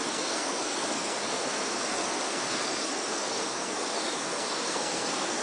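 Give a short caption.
Steady, unbroken rush of falling water from a waterfall.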